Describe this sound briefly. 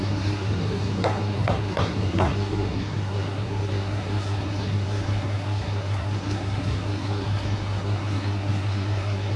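A steady low mechanical hum runs throughout.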